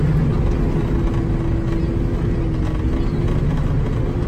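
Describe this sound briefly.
Engine and road noise inside the cab of a 33-foot Class C motorhome driving along: a steady low rumble with a humming tone that wavers slightly.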